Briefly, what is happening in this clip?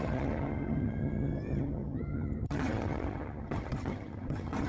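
Fireworks display: aerial shells bursting in a rapid, irregular barrage of bangs over a continuous crackle.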